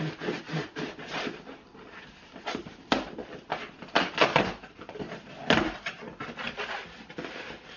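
Cardboard shipping box being torn open by hand: packing tape ripped and cardboard flaps pulled and scraped, with irregular rough tearing and several sharp cracks, the loudest a little past the middle.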